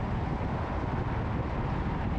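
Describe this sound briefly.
Steady road noise from a car driving through a covered lower-level roadway: tyre and engine noise with surrounding traffic.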